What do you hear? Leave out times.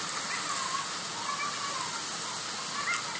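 Wet concrete pouring down a ready-mix truck's chute and spreading over the slab, a steady rushing like rain, over the truck running.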